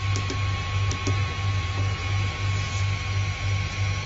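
Low hum that swells and fades about three times a second, with a faint steady high tone over it and a few soft clicks in the first two seconds.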